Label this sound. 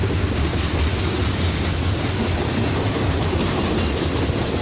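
freight train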